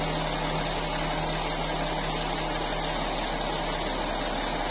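A truck-mounted crane's diesel engine running steadily, with a strong low hum.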